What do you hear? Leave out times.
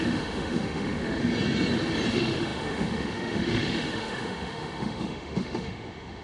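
Express passenger train hauled by an EU44 electric locomotive running past at speed.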